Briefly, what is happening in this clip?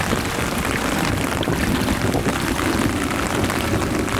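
Steady rain falling on open water: a dense patter of drops on the surface, with wind buffeting the microphone.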